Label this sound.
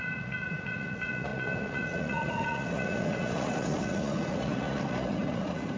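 crossing bell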